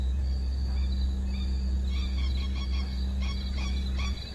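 Night-time ambience of insects chirping: many short, high calls repeating in quick bursts, over a low steady hum that stops about three quarters of the way through.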